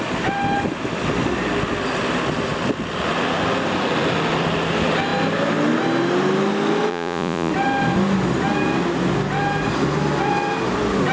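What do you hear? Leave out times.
Forklift's engine revving up and down as it manoeuvres.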